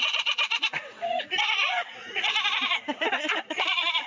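A young woman laughing in several breathy, pulsing bursts of giggles.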